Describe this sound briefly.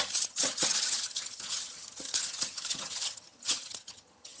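Aluminium foil lining a baking tray crinkling and rustling irregularly, with a few sharper crackles, as hands massage marinade into a rack of pork ribs lying on it.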